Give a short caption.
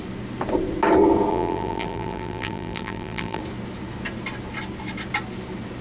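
Small plastic and metal microphone parts being handled and fitted together.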